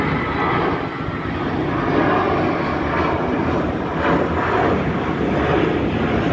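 Jet engines of an American Airlines Airbus A321 climbing out after takeoff: a steady jet noise with a faint whine.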